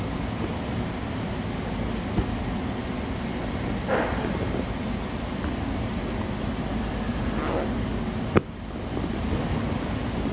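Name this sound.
room noise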